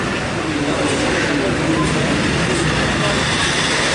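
Murmur of a crowd of people talking over a steady low rumble of street traffic.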